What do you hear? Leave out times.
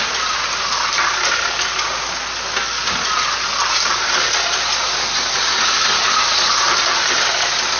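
Aurora HO-scale slot car running laps on a small oval track: a faint whirring from its tiny electric motor and wheels on the track, wavering in pitch as the car circles, with scattered light clicks.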